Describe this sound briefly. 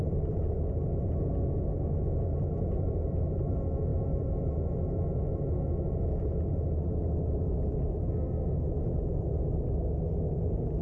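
A vehicle driving slowly, its engine running with a steady low rumble of road and wind noise, its engine note drifting gently up and down in pitch.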